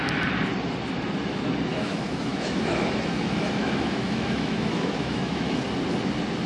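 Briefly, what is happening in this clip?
Busan Metro Line 3 train running through a tunnel: a steady rumble of wheels and running gear.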